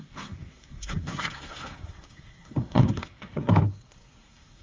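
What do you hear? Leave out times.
Irregular knocks and clatter on a small boat's hull while fishing gear is handled.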